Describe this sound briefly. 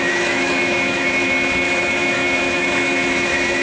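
Electric 9-inch dustless drywall sander running on low speed with 60-grit paper against a boat's bottom paint, its hose drawing through a shop vacuum that runs steadily.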